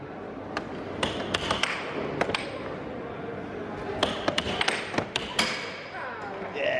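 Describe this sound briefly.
Air hockey game: the puck is struck by plastic mallets and clacks off the table's rails in sharp, irregular hits, some in quick runs.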